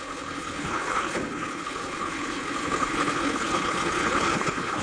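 Perkins diesel engine of a Prowler P55 piggyback forklift running as the hydraulics work the outriggers. It picks up about a second in, with a steady whine over the engine.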